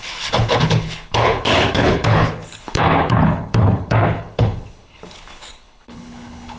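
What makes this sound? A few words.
circular saw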